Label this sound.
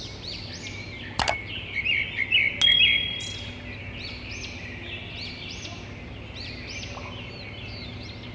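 birds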